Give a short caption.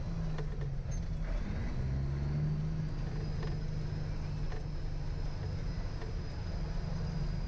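Semi truck's diesel engine running under way, heard from inside the cab, with light creaks and rattles of the cab.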